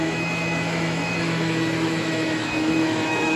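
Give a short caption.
ProTeam commercial upright vacuum running steadily while being pushed over carpet: a continuous motor hum and whine with a rush of airflow. The hum swells and fades slightly as it moves.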